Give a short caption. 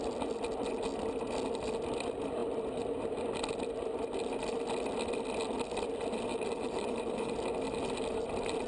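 Mountain bike rolling along a paved path, heard through a bike-mounted camera: a steady hum from the tyres with rattle from the bike and mount.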